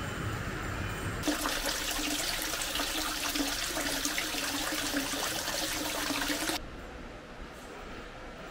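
Running water trickling and splashing, starting abruptly about one and a half seconds in and cutting off about seven seconds in; a faint steady outdoor background before and after.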